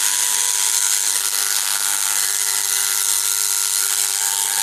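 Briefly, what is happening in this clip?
Small electric jeweller's power tool running steadily with a motor hum and a high whir as it works a rivet head on a silver piece.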